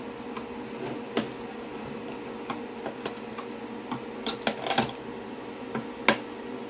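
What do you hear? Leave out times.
Irregular plastic clicks and knocks as a Citroen C5 instrument cluster is handled and the plastic clips on its rear housing are unclipped by hand, with a steady hum underneath.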